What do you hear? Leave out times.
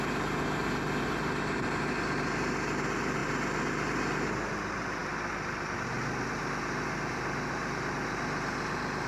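DAF 75 truck's diesel engine running steadily while it powers the Fassi loader crane as the boom is raised.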